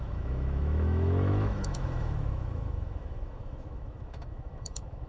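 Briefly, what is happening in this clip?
Motorcycle ride with a steady rumble of engine and wind.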